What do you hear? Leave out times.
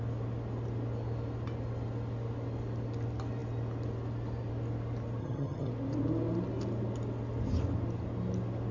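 Metal spoon and fork clinking against a dinner plate while eating.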